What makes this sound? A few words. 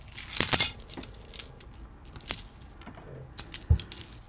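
necklace chain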